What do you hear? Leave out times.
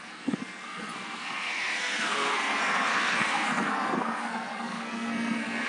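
Cars passing close on the road, their tyre noise swelling and falling away as each goes by, over the steady drone of a TCDD DE 36000-class diesel locomotive hauling a train of fuel tank cars.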